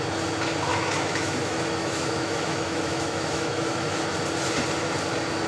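A steady mechanical hum and hiss, like a running appliance or fan. Over it, light crinkling of a thin plastic bag as it is handled and emptied into a plastic bowl.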